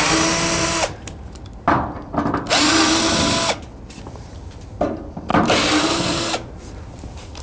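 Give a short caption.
Cordless drill/driver with a Torx T30 bit backing out the side-panel fasteners of a steel equipment cabinet.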